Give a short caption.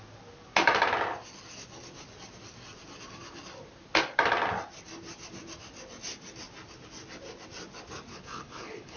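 Paintbrush bristles scrubbing across a cotton towel, spreading thinner to dampen the fabric: faint runs of quick back-and-forth scratchy strokes.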